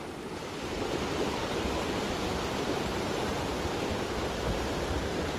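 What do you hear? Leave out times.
Shallow river water rushing and babbling over rocks in small rapids, a steady wash of noise.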